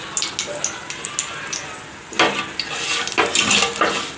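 Mustard seeds and fenugreek spluttering with scattered small pops in hot sesame oil during tempering, the popping showing the oil is hot enough. From about two and a half seconds in, a slotted wooden spatula stirs them around the pan, bringing louder sizzling and scraping.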